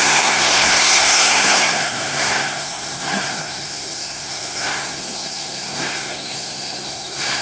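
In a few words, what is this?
steam locomotive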